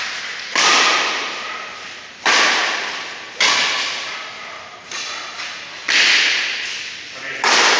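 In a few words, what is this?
badminton racket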